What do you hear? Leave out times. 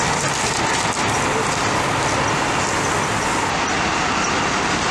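Steady rumble of idling emergency vehicles with road traffic noise.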